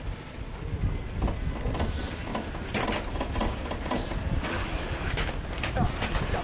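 Wind buffeting an action camera's microphone on an open chairlift in a snowstorm, a steady low rumble, with scattered knocks and clicks.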